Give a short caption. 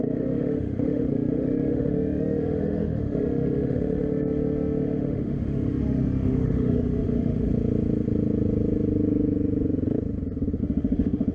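Suzuki DR-Z250's single-cylinder four-stroke engine running at road speed, the revs climbing and falling through several gear changes.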